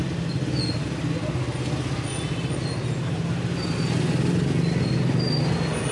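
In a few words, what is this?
motorcycle engine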